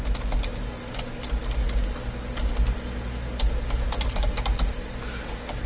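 Typing on a computer keyboard: irregular keystrokes, some in quick runs, over a low steady hum.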